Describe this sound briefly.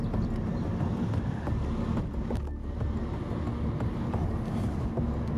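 Toyota Prius driving along, heard from inside the cabin: a steady low rumble of road and tyre noise with a faint hum.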